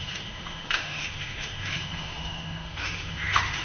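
A hand squishing tomatoes and shallots in tamarind water in a steel pot, with soft wet sloshing and a few short splashes about a second in and near the end. A low steady hum runs underneath.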